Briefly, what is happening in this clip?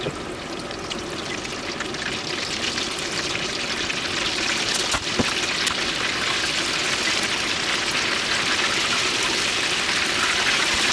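Breaded pork cutlets deep-frying in a pot of oil.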